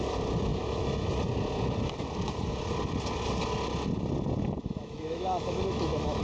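Motorised two-wheeler running along a bumpy dirt track, engine hum under a rough rumble of wind and road noise on the microphone, with a brief dip about four and a half seconds in.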